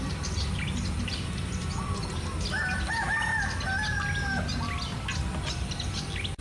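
A rooster crows once, a drawn-out call of about two seconds starting about three seconds in. Scattered small ticks and chirps and a steady low rumble run underneath.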